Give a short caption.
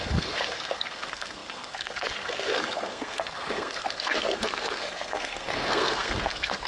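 Kayak paddle strokes in calm river water.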